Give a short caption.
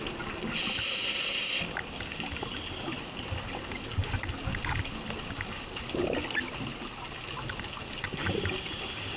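Scuba diver breathing through a regulator underwater.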